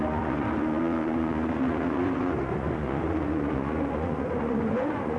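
Formula 1 racing car engine running hard at high revs, heard from the car. Its note holds high and steady, dipping a little a few times and climbing again in between.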